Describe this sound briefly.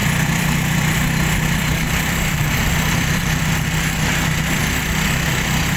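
Small motorcycle-type engine running steadily, heard from inside a motor tricycle's passenger cab while riding, an unbroken drone with a strong low hum.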